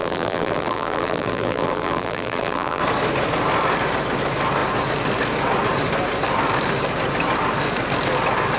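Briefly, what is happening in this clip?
A heavy machine's engine running steadily, a continuous mechanical noise with no pauses.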